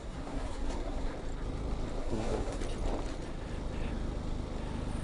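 Motorcycle engine running steadily at low speed under the rider, heard from a camera on the bike or helmet.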